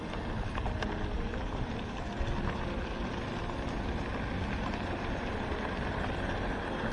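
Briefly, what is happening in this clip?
Mountain bike tyres rolling over a gravel track, mixed with wind buffeting a handlebar-mounted camera's microphone: a steady rush with faint ticks of gravel.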